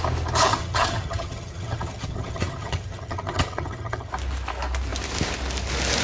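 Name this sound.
plastic panels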